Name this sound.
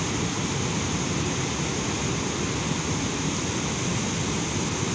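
ambient noise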